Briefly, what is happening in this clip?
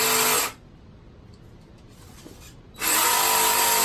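Jigsaw cutting through white plastic pipe. It runs in three spells.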